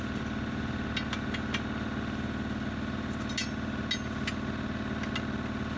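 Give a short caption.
Steady engine drone with a few sharp metal clanks scattered through it: steel tire irons striking a steel 19.5-inch truck wheel as a tire is levered off its rim by hand.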